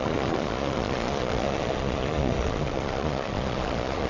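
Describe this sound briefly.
Choppy inlet water sloshing and breaking.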